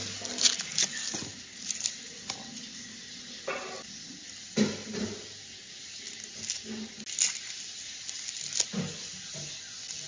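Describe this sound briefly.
Close-up eating and food-handling noises: a scattered series of short clicks and rustles from chopsticks and a ceramic bowl of soup noodles, and the papery skin of a raw garlic clove being peeled by hand.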